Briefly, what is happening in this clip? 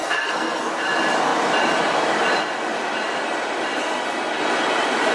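A CN freight locomotive goes by close up.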